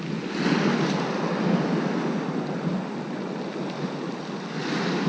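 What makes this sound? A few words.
waves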